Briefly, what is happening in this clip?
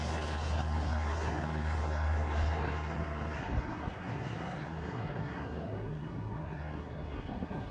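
Single-engine Cessna propeller plane flying past at go-around power, a steady engine drone.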